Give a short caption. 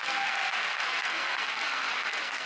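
Audience applauding in an ice rink arena.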